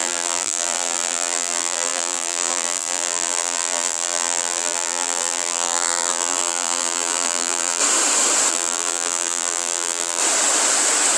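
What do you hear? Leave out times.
Rushing water of a rocky mountain stream: a steady rush that slowly grows louder, with a few sharp clicks scattered through it.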